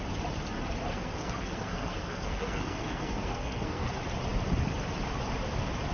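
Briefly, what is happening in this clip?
Steady forest ambience: a continuous, even rushing noise with a constant high-pitched drone above it.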